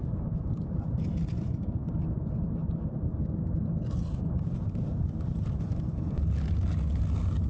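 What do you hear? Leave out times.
Car cabin on the move.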